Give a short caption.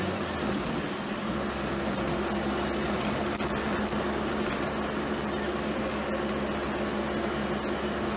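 Car engine and road noise heard from inside the cabin while driving, a steady low drone.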